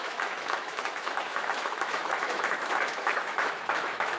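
Audience applauding: many hands clapping together at a steady pace.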